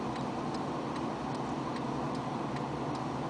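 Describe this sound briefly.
Engine and road noise of a vehicle driving at steady speed through a tunnel, heard from inside the vehicle.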